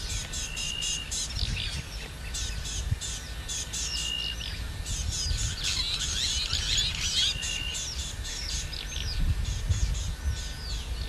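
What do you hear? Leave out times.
Bush ambience.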